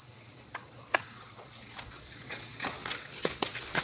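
A steady high-pitched chorus of insects, with a few footsteps on a dirt trail as clicks scattered through it.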